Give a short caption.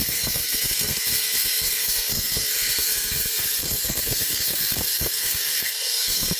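Electric angle grinder running at full speed with a steady high whine, its disc grinding a small metal part held in the hand. The rough grinding noise surges and drops again and again as the disc bites into the metal and lifts off.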